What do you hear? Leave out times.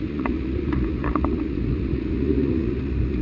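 Wind rushing over the microphone of a camera carried by a tandem paraglider in flight, a steady low rumble.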